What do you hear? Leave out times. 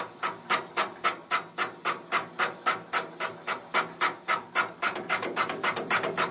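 Chamber cutter on a VGS-20 seat-and-guide machine cutting into a big-block Chevy cylinder head's combustion chamber around the valve seat.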